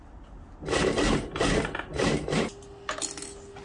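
Fabric rustling and rubbing as a dress is handled and folded by hand, in three brief bursts. A faint steady hum begins a little past the middle.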